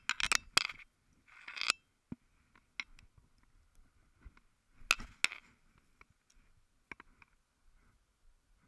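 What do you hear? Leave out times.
Irregular crackling, snapping and scraping of dry grass and brush being trodden on and pushed through, with sharp clicks and a few busier bursts.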